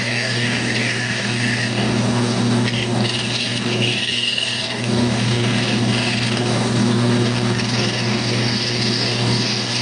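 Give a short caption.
Wood lathe running steadily with its motor hum while a detail gouge cuts the spinning wooden duck-call blank.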